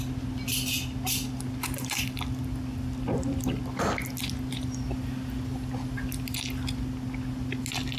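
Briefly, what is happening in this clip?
Close-miked eating of spicy instant noodles: wet chewing with scattered sharp clicks and smacks over a steady low hum.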